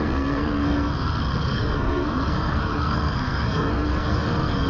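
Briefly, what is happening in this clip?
2022 GasGas MC250F's 250cc four-stroke single-cylinder engine under hard riding, revving up again and again and dropping back as it is shifted and throttled through the corners.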